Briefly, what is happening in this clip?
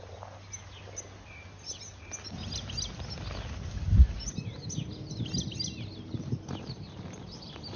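European goldfinches twittering, many quick high chirps and trills repeating over and over, with a couple of dull knocks along the way.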